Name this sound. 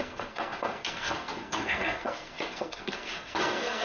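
dog crate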